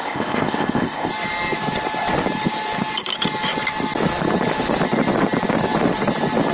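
Mortising machine cutting a mortise into a wooden rail: the chisel crackles and chews through the wood over the steady whine of the motor, with one sharp click about two and a half seconds in.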